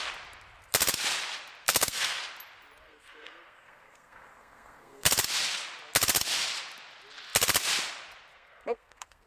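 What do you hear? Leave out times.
A suppressed 5.56 AR-pattern rifle with a Bushmaster Muta direct-thread suppressor firing full auto.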